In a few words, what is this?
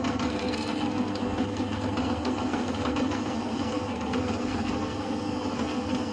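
drill press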